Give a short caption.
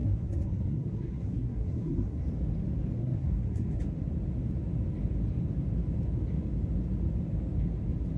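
Jet airliner cabin noise during the climb after takeoff: the engines and rushing air make a steady low rumble heard from inside the cabin.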